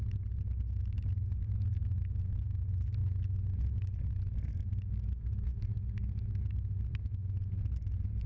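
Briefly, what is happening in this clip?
Off-road vehicle's engine running at a steady low drone while driving over a muddy dirt track, with scattered small ticks over it.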